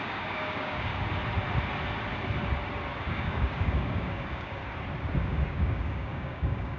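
Noise from the Ghan passenger train and its diesel locomotives: a steady rush with a heavier, uneven low rumble that starts about a second in.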